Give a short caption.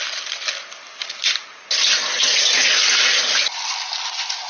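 Food-prep sounds: many short, crisp snaps and tears as spring cabbage (bomdong) leaves are split apart with a small knife.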